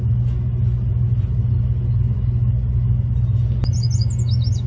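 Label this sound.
warbler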